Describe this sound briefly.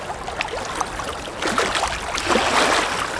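Choppy sea water lapping and splashing right at a camera held at the water's surface, with a low rumble underneath and irregular louder splashes.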